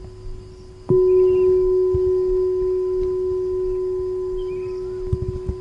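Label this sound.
bell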